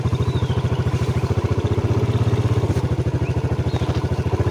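Yamaha Jupiter MX motorcycle's single-cylinder four-stroke engine running with a steady, even pulse, a little louder about one and a half seconds in, then easing off before picking up again near the end.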